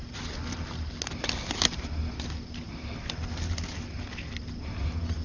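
Dry grass stems and leaf litter crackling and rustling as a hand parts them, with a cluster of sharper snaps about a second in.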